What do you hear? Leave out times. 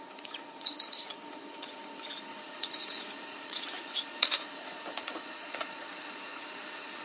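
A metal slotted spoon scraping and clinking against a stainless steel skillet as diced chicken is stirred, in irregular clicks and scrapes, over a faint steady hum.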